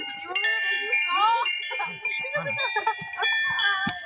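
Several ringing chime tones that overlap and hang on, with fresh strikes a few times, over children's squealing voices.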